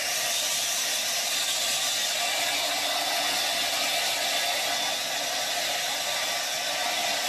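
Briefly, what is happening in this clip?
Hand-held hair dryer blowing steadily on wet hair, with a continuous rushing air sound that swells a little now and then as it is moved around the head.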